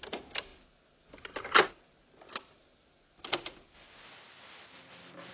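Mechanical clicks and clunks from a JVC boombox's cassette deck as its piano-key transport buttons are pressed, several sharp clunks with the loudest about two seconds in. From about four seconds in, the tape runs and a faint hiss rises.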